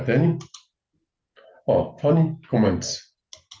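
A man speaking, with a pause about a second in. Near the end, three quick sharp clicks of a computer mouse advancing a presentation slide.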